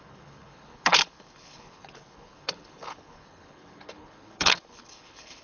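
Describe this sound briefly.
Antique Willcox & Gibbs chain-stitch sewing machine stitching cloth.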